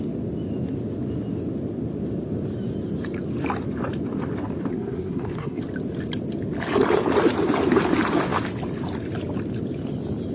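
Running water rushing steadily, with a few small clicks and splashes and a louder spell of splashing and sloshing about two-thirds of the way through as a die-cast toy truck is dipped and swished in muddy water.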